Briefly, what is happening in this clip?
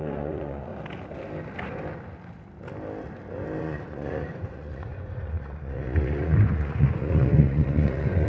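Suzuki LT50 quad's small 49 cc two-stroke engine revving up and easing off as it is ridden over dirt, its pitch rising and falling.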